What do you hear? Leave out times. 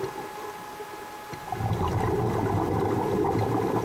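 Scuba diver's breathing heard underwater.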